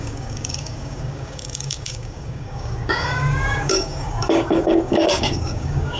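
A steel kitchen knife tapping against the rim of a glass bowl to knock off scooped bael fruit pulp: a quick run of five or six sharp clinks about four to five seconds in.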